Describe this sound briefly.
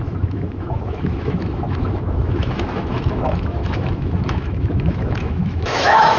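Muffled underwater sound: a low rumble with faint scattered clicks, all the high end cut away.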